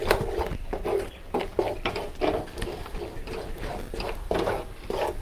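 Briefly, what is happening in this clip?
Steel spoon scraping and stirring a thick, doughy coconut and milk-powder mixture around a non-stick pan, in a run of repeated rubbing strokes. The mixture is being worked until it comes together and stops sticking to the pan.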